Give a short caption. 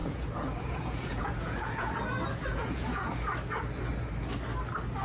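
A flock of backyard chickens clucking, short calls overlapping throughout, as the hens peck at fruit treats.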